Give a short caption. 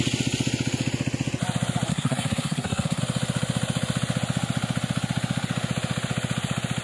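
Small single-cylinder petrol engine of a portable water pump running steadily under load, its firing a rapid even beat, with the rush of water gushing from the 3-inch delivery outlet.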